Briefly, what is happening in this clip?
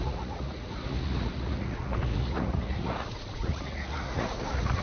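Wind rushing over an action camera's microphone during a fast downhill run, mixed with the hiss and scrape of edges carving across packed, groomed snow.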